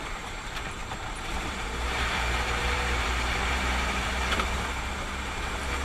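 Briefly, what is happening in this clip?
Car engine and road noise heard from inside a moving car's cabin: a steady low rumble, with the engine's pitch rising and falling as the car changes speed.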